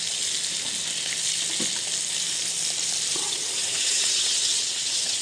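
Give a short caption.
Sardines frying in oil in a pan, a steady sizzle.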